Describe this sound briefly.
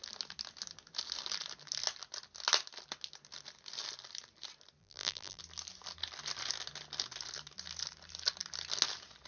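Thin plastic bags crinkling and rustling as router antennas are handled and pulled from their wrapping.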